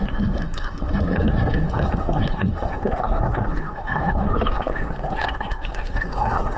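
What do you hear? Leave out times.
Underwater sound picked up by a diver's camera.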